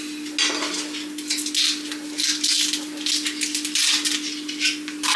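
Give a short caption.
Kitchen clatter: dishes, pots and utensils knocking and clinking in irregular bursts over a steady hum.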